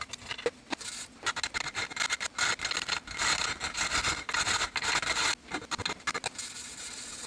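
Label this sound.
file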